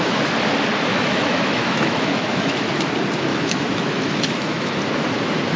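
Waterfall: a steady rush of falling water, with a few faint high clicks about midway.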